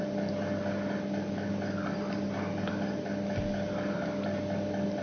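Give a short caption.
Steady electrical hum with faint, fast, evenly spaced ticking over it: room tone while the fly is handled silently.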